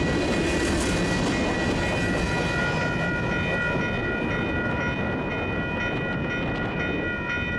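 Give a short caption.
Railroad grade-crossing warning bells ringing steadily while the last covered hopper cars of a freight train roll through the crossing with wheel and rail noise.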